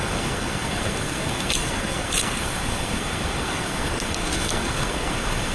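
Sharp metallic clicks of fishing pliers and treble hooks as a small jerkbait is worked out of a pickerel's mouth: two clicks about one and a half seconds in and a run of fainter ones a little later. A louder knock comes near the end, over a low steady hiss.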